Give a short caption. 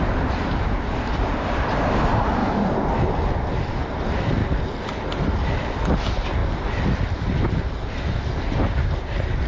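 Steady wind buffeting the microphone over a continuous low rumble.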